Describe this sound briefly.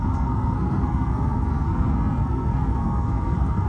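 Boeing 737-8 MAX cabin noise on final approach, from a window seat beside the CFM LEAP-1B engine: a steady deep rumble of engine and airflow with a steady whine above it.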